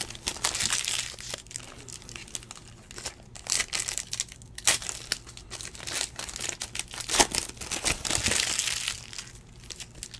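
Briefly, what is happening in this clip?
Foil wrappers of Excalibur basketball card packs being torn open and crinkled by hand: a run of irregular crackling, tearing rustles that come and go.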